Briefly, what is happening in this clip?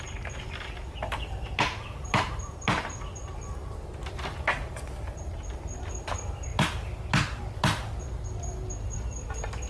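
Chopping wood with a hand tool.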